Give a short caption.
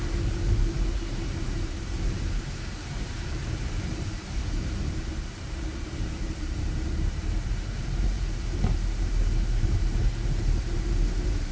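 Car driving: a steady low rumble of engine and road noise.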